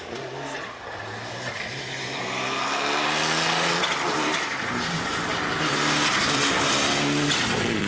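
Mitsubishi Lancer Evolution rally car's turbocharged four-cylinder engine accelerating hard, its pitch climbing and dropping several times as it shifts up through the gears. It grows steadily louder as the car comes close and passes.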